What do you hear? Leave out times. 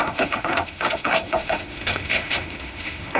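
A hand tap being worked back and forth by hand in a freshly drilled hole in a Honda H22 thermostat housing, making small irregular metallic clicks and scrapes as the chips break.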